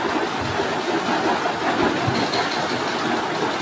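Steady background hiss of room noise under a pause in speech, with a few faint soft thumps.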